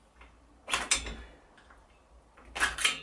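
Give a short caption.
Metal clinks and scrapes as a HiteRite dropper clamp and its shim are worked onto a bicycle seat post, with a screwdriver pushing the tight shim down. There are four short, sharp clinks with brief ringing.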